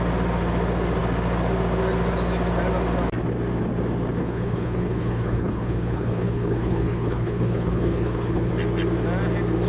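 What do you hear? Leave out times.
A narrowboat's engine running steadily under everything, with a white domestic duck quacking.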